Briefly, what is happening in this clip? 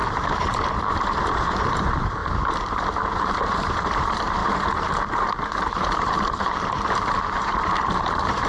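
Wind buffeting the microphone over the steady rumble and rattle of a mountain bike rolling down a rocky trail.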